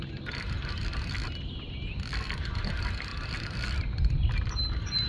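Spinning reel being cranked in two spells, winding in a hooked fish on the line.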